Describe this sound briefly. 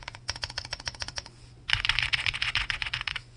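Typing on a Weikav Record Alice mechanical keyboard with stock Strawberry Cake linear switches, a POM plate and Armorsuit keycaps.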